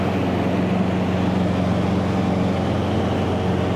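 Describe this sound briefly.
Light aircraft's piston engine and propeller running steadily at a constant pitch, heard from inside the cabin.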